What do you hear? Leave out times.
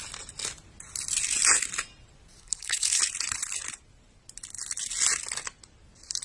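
Thin plastic protective film being peeled off, a crinkly tearing rustle.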